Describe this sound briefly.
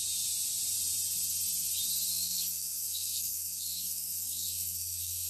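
Chorus of cicadas: a loud, steady high-pitched hiss with short chirping phrases repeating over it. A low steady hum runs underneath.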